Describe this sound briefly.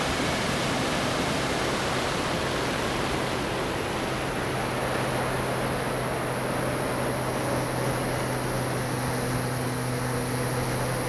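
Steady rushing of airflow over the keychain camera's microphone on a model glider in flight, with a constant low hum underneath.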